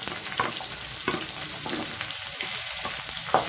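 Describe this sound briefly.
Chopped onions sizzling in hot oil in an aluminium kadai, with a few light knocks of a wooden spatula pushing them off a steel plate.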